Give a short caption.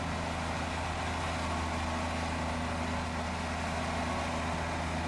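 Diesel engine of heavy earthmoving machinery running steadily at a constant speed, with no clear revving.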